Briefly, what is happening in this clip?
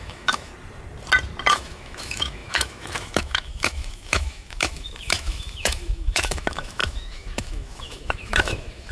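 Firewood cracking and knocking.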